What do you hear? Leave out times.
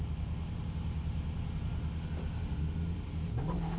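Nissan 240SX drift car's engine running at a steady pitch while waiting to launch.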